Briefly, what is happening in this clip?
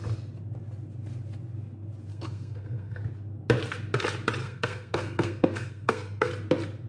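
Fingers scraping thick marinade out of a bowl onto a raw chicken.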